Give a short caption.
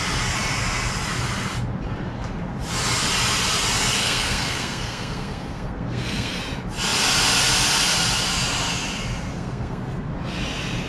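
Breaths blown by mouth into the valve of an inflatable Aeromax F-35 toy jet.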